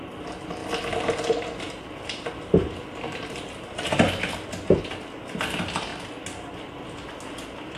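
Hot cooked figs being scraped out of a pot into a plastic blender jar: irregular clicks, knocks and scrapes, with louder thuds about two and a half, three and a half and four and a half seconds in.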